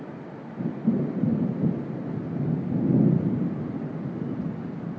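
Thunder rumbling over steady rain: the rumble swells about a second in, is loudest near the middle, then slowly fades.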